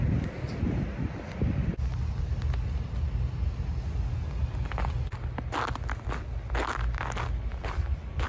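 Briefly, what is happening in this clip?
Footsteps crunching in fresh snow over a steady low rumble on the microphone.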